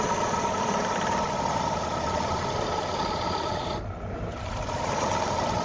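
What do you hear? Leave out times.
A turning tool cutting into a spinning wooden bowl blank on a wood lathe.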